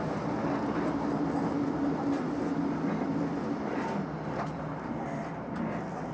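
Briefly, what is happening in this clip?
Passenger train heard from on board, rolling along the track with a steady rumble and a few knocks of the wheels over rail joints.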